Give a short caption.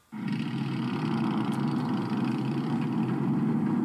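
Soundtrack of a VHS film opening played through a TV.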